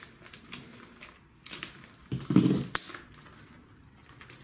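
Plastic comic-book bag and cardboard backing board rustling and crinkling as a comic is slid out of its bag by hand, with one duller, louder sound about halfway through.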